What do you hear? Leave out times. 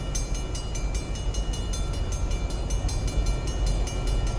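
Norfolk Southern diesel locomotive approaching from a distance.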